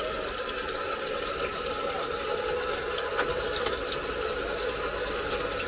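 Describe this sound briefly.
Hot oil sizzling and bubbling steadily in a large iron karahi as garlic deep-fries. A metal spatula stirring through it adds small scattered clicks.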